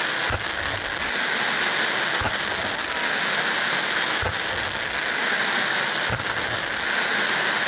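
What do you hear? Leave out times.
A 1088-shot fireworks cake firing.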